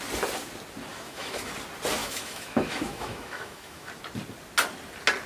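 Dry brushwood twigs rustling and snapping as they are handled, with several sharp cracks, the last few close together near the end.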